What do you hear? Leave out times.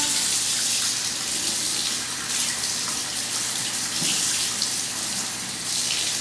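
Kitchen faucet running steadily into a stainless steel sink, with brief splashes as hands are rubbed and rinsed under the stream.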